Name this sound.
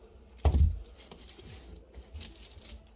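clothes iron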